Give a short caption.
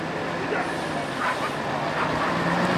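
Mercedes-Benz coach engine running as the bus pulls away, growing steadily louder.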